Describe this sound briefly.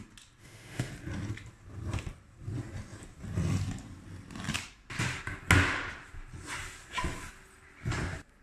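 Box cutter slicing and scraping through a cardboard shipping box and its tape in irregular strokes, with cardboard crackling and rubbing as the box is worked open.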